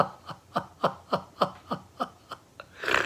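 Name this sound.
laughter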